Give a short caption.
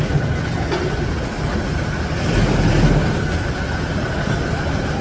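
Steady low mechanical hum of a running machine.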